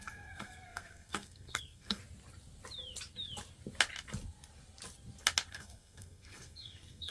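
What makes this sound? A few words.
rooster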